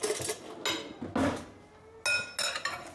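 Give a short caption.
Two metal utensils tossing potato salad in a glass bowl, clinking irregularly against the glass.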